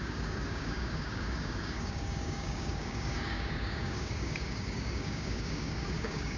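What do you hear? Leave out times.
Steady low rumble and hiss of an airliner cabin in flight.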